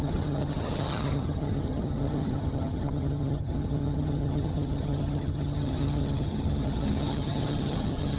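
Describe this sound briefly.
Motorcycle engine running at a steady cruise, heard from on board with wind rushing over the microphone. Its note drifts gently up and down with the speed.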